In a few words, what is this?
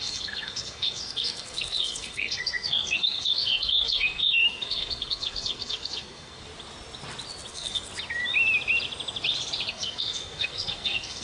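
bird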